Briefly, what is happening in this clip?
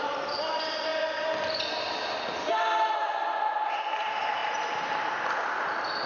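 Futsal players shouting and calling to each other in a sports hall, with the ball being kicked and bouncing on the hard court floor.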